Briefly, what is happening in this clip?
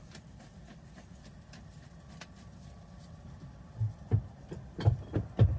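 Handling noise: faint ticks.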